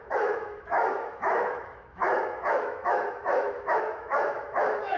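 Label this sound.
dog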